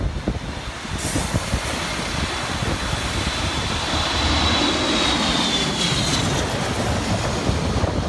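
Twin-engine jet airliner passing low overhead on final approach: the engine rush swells from about half a second in, carrying a high fan whine that sinks slightly in pitch as the jet passes. Gusty wind buffets the microphone at the start.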